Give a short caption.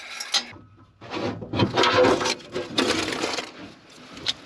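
Engine oil dipstick on a John Deere swather being drawn out of its tube and pushed back in: irregular metal scraping and rubbing with a few sharp clicks.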